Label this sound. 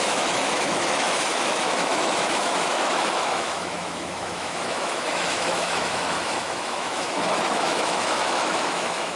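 waves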